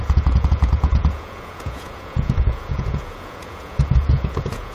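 Computer keyboard typing picked up close to the microphone: three bursts of rapid, dull keystroke thumps with faint clicks.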